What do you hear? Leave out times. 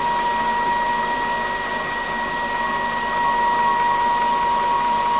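Stepper motor on a DIY CNC's Z axis turning the leadscrew at a steady rate, giving a steady high whine.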